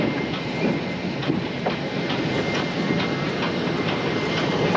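Steam locomotive running slowly towards the listener along the track: a steady rushing noise with irregular clanks and clicks from the train.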